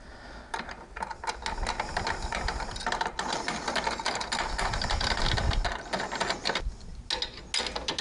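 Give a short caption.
Steel nuts and washers being run by hand onto the threaded studs of a pump's motor adapter, a quick patter of small metallic clicks and rattles.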